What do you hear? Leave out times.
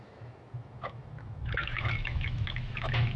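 Liquid poured from a small pot into a china cup, with small clinks of crockery and drips.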